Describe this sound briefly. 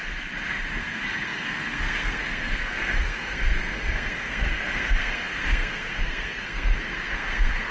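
Surf washing onto a sandy beach with wind on the microphone.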